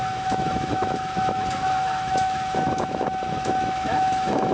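A steady, single-pitched warning tone like a siren sounds without a break, over irregular low rumbling and scattered clicks.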